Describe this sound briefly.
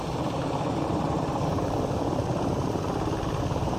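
Helicopter hovering overhead with a load slung on a long line, its rotor and engine noise loud and steady.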